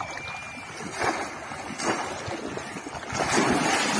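Shallow floodwater splashing and sloshing as a boy wades and lunges through it, chasing a catfish by hand. The splashing swells in several surges and is loudest about three and a half to four seconds in.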